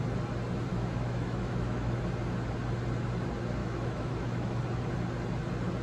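Steady low hum with an even hiss over it, unchanging: background room noise.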